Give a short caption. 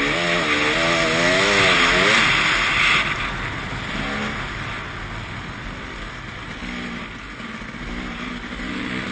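Dirt bike engine picked up by a helmet camera, its pitch rising and falling again and again as the throttle is opened and closed.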